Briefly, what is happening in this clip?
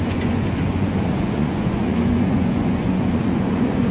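Steady low hum of heavy truck engines running, over the continuous noise of city street traffic.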